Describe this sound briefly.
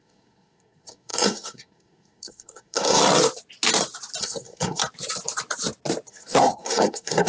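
A cardboard shipping case being opened by hand: tape torn, flaps scraping and folded back, and the sealed card boxes inside slid out and set down.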